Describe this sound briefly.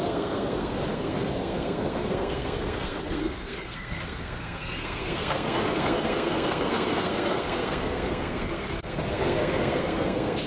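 New York City subway trains running through stations: a steady rumble of steel wheels on rails.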